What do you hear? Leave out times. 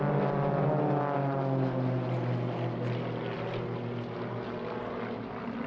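Engines of a formation of large radio-controlled aerobatic model planes droning as they fly past.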